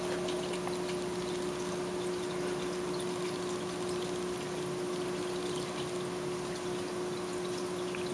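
Aquarium water trickling and bubbling steadily, with a steady low hum underneath.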